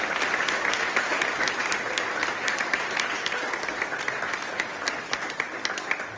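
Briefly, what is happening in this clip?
Audience applauding.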